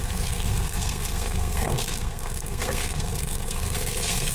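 Steady low rumble of street noise with a few sharp knocks, the loudest about two seconds in.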